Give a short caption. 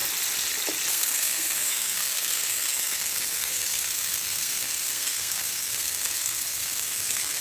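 Chicken pieces sizzling steadily as they fry in hot, bubbling oil in a steel wok.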